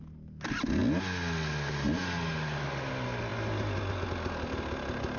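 Trail motorcycle engine idling, then throttled up hard about half a second in, with a second short rev blip, its pitch then sliding steadily down as it settles into a steady run.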